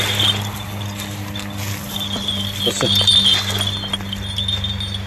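Metal tether chain jingling and clinking as a large shepherd dog moves on it, in spells, with a steady low hum underneath.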